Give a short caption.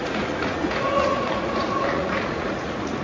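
Ballpark crowd murmuring steadily with scattered voices, waiting on the first pitch.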